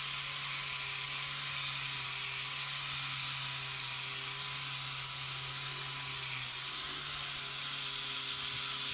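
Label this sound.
angle grinder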